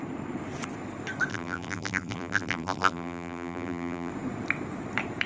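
African grey parrot making short chirps, clicks and brief whistled pips: a quick run of chirps about a second in, then a few sharp clicks near the end.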